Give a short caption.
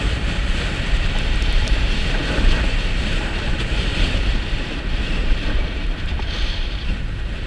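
Wind rushing over a helmet-mounted camera's microphone, with skis hissing and scraping over groomed snow during a downhill run.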